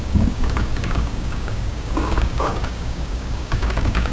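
Typing on a computer keyboard: irregular runs of keystrokes.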